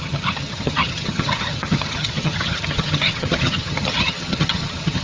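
Hoofbeats of a Quarter Horse gelding walking on a soft dirt arena: an irregular series of dull thuds.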